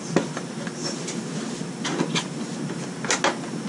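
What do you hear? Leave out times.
LEGO plastic bricks and plates clicking and clattering as they are pressed onto a build and picked from a loose pile, in irregular single clicks.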